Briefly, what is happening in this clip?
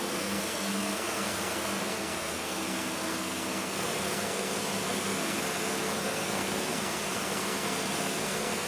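Ferrari Formula 1 car's turbocharged V6 power unit running in the garage, its engine note held steady.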